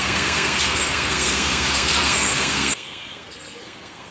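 An engine running steadily with a low hum, cut off abruptly about three seconds in. A faint outdoor background with a single bird chirp remains after it.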